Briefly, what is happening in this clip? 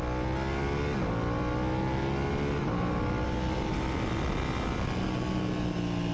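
Ducati Panigale 1299's Superquadro L-twin engine accelerating hard at full throttle, its pitch climbing steadily.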